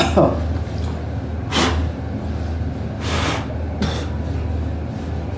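A man's short, sharp puffs of breath, three or four spaced over a few seconds, with a couple of handling knocks near the start and a steady low hum underneath.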